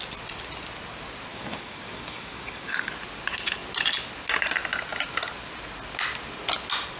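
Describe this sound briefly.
Small hard plastic toy parts clicking and tapping as they are handled and fitted together, in irregular clusters.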